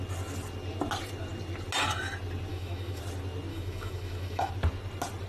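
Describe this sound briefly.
Chopped vegetables and cheese being stirred in a stainless steel bowl: irregular knocks and scrapes against the steel.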